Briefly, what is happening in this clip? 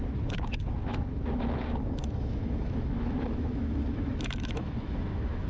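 Mountain bike being ridden, heard on an action camera's microphone: a steady low rumble of wind and tyres rolling, broken by frequent short clicks and rattles from the bike going over bumps.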